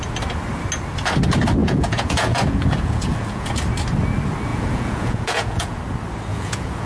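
Scattered sharp metallic clicks and clinks of hand tools and brake caliper bolts being worked, over a steady low hum. The clicks bunch together with a heavier low rumble about one and a half seconds in, and come once more near the end.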